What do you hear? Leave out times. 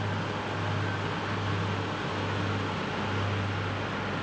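A British Rail Class 144 Pacer diesel multiple unit pulls away.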